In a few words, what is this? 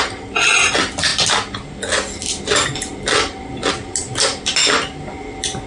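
cutlery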